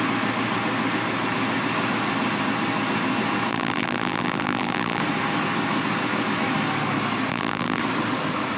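Truck engine running steadily while it powers the end-dump trailer's raised hoist, with a faint high whine that fades out about three-quarters of the way through.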